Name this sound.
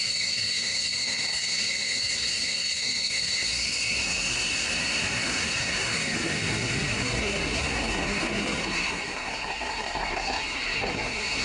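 jet engine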